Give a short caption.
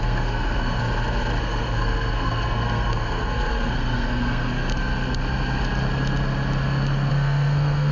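Ministock race car's engine heard from inside the cockpit at racing speed.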